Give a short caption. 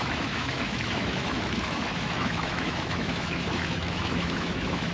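Water spilling and splashing from a tiled fountain into its basin, a steady rushing noise.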